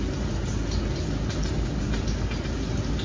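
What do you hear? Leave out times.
Rolled potato tacos frying in oil in a stainless steel pan: a steady, quiet sizzle with light crackling.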